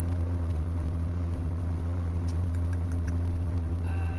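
Steady drone of a car driving at highway speed, heard from inside the cabin: engine and road noise with a deep, even hum. About four seconds in, a woman starts singing along.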